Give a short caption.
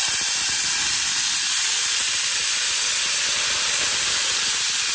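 Compressed air hissing steadily through a float-type aircraft carburetor held at full throttle, atomizing coloured water from the float bowl into a spray.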